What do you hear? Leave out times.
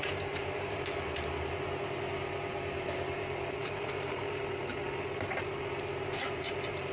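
Scattered small clicks and taps of plastic stand-fan base parts and bolts being handled and screwed together by hand, over a steady hum.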